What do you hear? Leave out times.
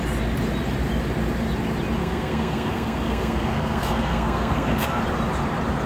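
Steady outdoor ambience heard from a high balcony: an even low rumble of distant city traffic.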